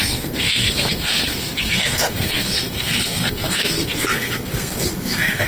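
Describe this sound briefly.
A thin wooden ear pick scraping and rubbing inside the ear canal, heard very close through a small wireless microphone pressed beside the ear.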